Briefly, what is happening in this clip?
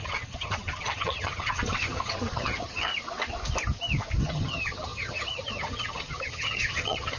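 A flock of ducks calling loudly.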